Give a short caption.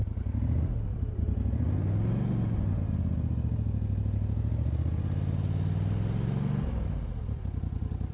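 Boat motor running, its pitch rising and falling several times as the throttle is opened and eased off.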